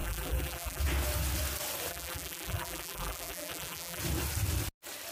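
A covered frying pan of stuffed eggplant rolls in tomato sauce sizzling and bubbling, a fine crackling patter with irregular low rumbles underneath. It cuts out briefly about four and a half seconds in and goes on as a quieter, steadier hiss.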